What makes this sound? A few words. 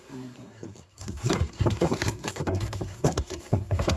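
rustling straw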